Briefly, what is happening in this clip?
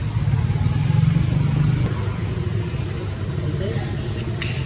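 A steady low rumble with faint, indistinct voices, and a couple of short sharp clicks later on.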